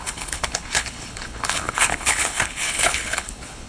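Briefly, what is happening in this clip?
Foil Yu-Gi-Oh! booster-pack wrapper being crinkled and torn open by hand: a run of sharp crackles.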